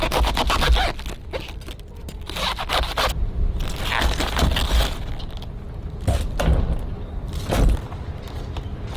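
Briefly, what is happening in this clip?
A knife cutting and scraping out the inside of a raw cabbage head, the crisp leaves crunching and tearing in irregular strokes.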